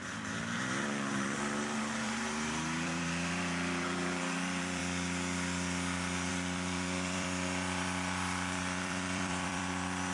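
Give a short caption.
Paramotor engine and propeller running quietly at low throttle.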